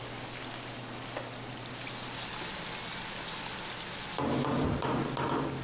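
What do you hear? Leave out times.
Croquettes frying in a commercial deep fryer, the hot oil sizzling steadily over a low hum, while a wire-mesh skimmer basket clinks and knocks against the fryer's steel edges and rack in several bursts of sharp clatter.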